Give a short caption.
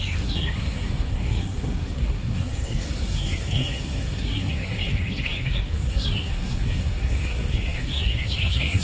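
Wild birds singing, with many short chirps and trills from several birds overlapping throughout, over a steady low background rumble.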